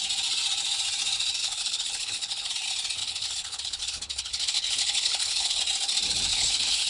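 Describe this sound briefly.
Basilisk rattlesnake (Crotalus basiliscus) giving a warning rattle with its tail.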